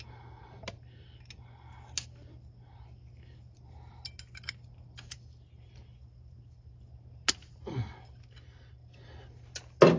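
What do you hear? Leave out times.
Clinks and clicks of steel open-end wrenches on the JIC fitting of a standby generator's oil drain hose as it is loosened: a handful of sharp metal clinks spread out.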